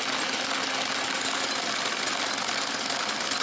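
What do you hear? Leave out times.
Small Lego electric motors running steadily, spinning the car wash brushes and driving the slow geared conveyor, with a fast, even rattle of plastic gears and brushes.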